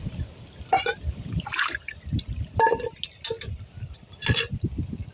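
Seawater splashing and sloshing in short, irregular bursts, with a few sharper splashes, as mud crabs and blue crabs are rinsed by hand in the sea.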